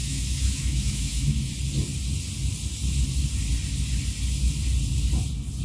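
Steady outdoor night ambience: an even hiss over a low, fluctuating rumble.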